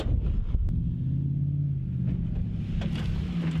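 Pickup truck engine running as the truck drives over rough dirt: a rough low rumble with a couple of knocks at first, then from about a second in a steady engine note that shifts slightly in pitch.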